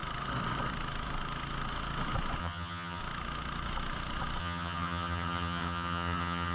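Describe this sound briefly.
A 14 hp rental kart engine running steadily during a race, its pitch changing little.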